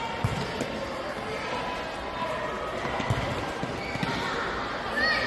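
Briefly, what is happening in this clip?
Futsal ball being kicked and struck on a hard indoor court.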